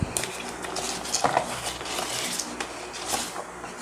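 Cardboard box and its paper insert being handled and pulled apart: a string of rustles and scrapes, loudest about one and a half seconds in.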